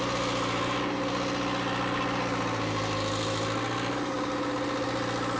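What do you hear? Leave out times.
Modified, turbocharged Hindustan 60 tractor diesel engine running steadily.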